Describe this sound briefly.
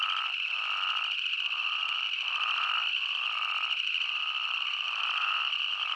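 A chorus of spadefoot toads.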